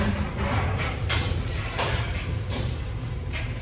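A few faint clicks and knocks over low background noise, spaced irregularly about half a second to a second apart.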